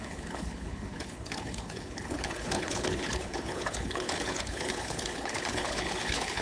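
Rain falling, with many small irregular ticks of drops and drips, heard from indoors behind a rain-spattered window.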